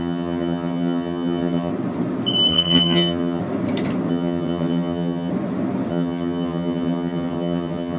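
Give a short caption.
Steady running noise inside the cab of an Intercity 125 diesel train moving along the track.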